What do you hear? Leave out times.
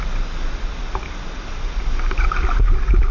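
Rushing whitewater and a small waterfall in a narrow rock gorge, heard close up with a deep rumble and scattered knocks.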